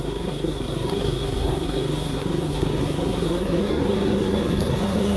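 Fuel-polishing rig's pump running with a steady hum, growing slightly louder, as it draws diesel through a probe hose from the bottom of a boat's fuel tank and through its filters.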